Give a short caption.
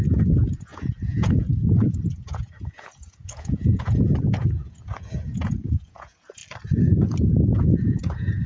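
Footsteps crunching along a dry dirt trail, a steady run of short steps.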